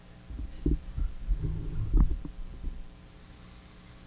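A run of dull low thumps and bumps, with one sharp knock about two seconds in, typical of a microphone being handled or moved close up.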